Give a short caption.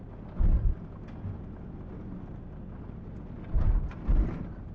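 Ford Ranger's 2.2-litre turbo-diesel engine running steadily while driving on a rough gravel track, with about six short, heavy thumps, some in quick pairs.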